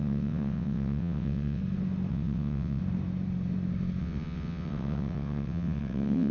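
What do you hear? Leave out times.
Honda CRF150R dirt bike's single-cylinder four-stroke engine under way.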